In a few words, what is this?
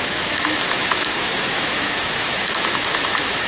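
tweezers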